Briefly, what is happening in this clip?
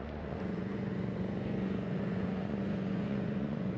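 Pickup truck engine running hard at steady high revs under heavy load as the truck pulls a weight-transfer sled down the dirt track. The engine note holds an almost constant pitch, loud and continuous.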